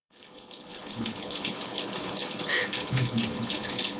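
A shower running: spray from the shower head hissing onto the tiled walls of a shower stall. It starts about a third of a second in and builds over the first second, then holds steady.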